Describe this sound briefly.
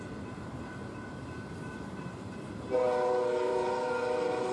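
Double-stack intermodal freight train rolling past, its wheels and cars making a steady rumble and clatter.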